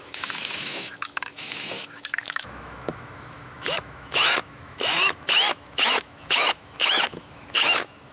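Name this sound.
spray paint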